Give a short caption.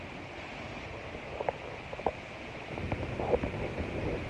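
Tropical-storm wind and surf: a steady rush of wind and breaking waves.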